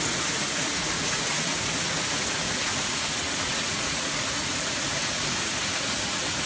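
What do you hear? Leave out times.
Heavy rain falling steadily, a continuous hiss over the yard and porch.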